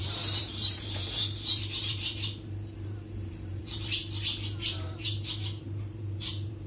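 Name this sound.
swallow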